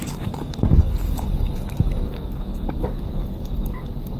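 Pet rabbit chewing tomato close to the microphone: scattered small clicks and smacks, with one louder thump about a second in.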